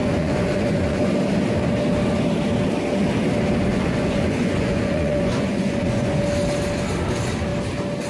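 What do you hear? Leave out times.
A freight train of empty flat wagons rolling past, its wheels rumbling steadily on the rails.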